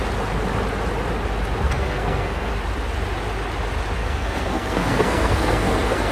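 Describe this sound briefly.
Small waves breaking and washing up onto a sandy beach.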